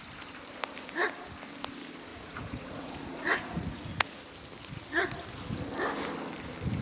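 A dog barking in short, sharp barks, about five of them spaced a second or two apart.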